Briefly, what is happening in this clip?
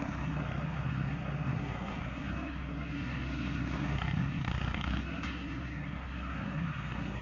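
The 405 cc gas engine of a Cougar CG10 mini excavator running steadily as the boom, bucket and tracks are worked, its note shifting slightly with the load.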